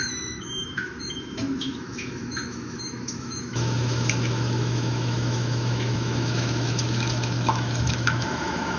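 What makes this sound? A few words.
liquid pouring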